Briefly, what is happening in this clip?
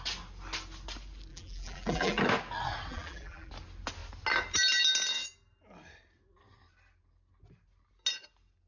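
An axe chopping frozen liver sausage on a wooden block: a run of sharp, well-spaced blows, several of them with a ringing metallic clang.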